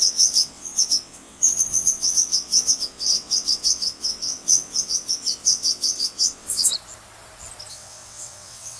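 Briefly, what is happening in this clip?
Birds calling.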